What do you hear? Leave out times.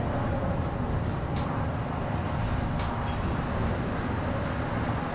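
A Panamax ship-to-shore container crane running, heard from the operator's cab: a steady low mechanical rumble from the crane's drives as a container is handled, with a faint whine that rises and falls in pitch and a few light clicks.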